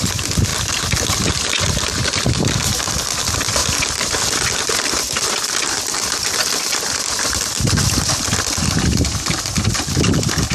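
Animal-drawn seed-cum-fertilizer drill clicking and rattling rapidly and steadily as it is pulled, its chain-driven metering rollers turning and feeding seed into the drop tubes. A few duller thuds come in the second half.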